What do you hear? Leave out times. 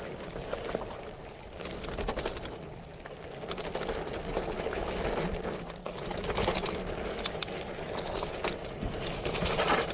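A bicycle ridden over a dirt trail: steady tyre and riding noise with a low rumble, and frequent clicks and knocks as the bike rattles over bumps.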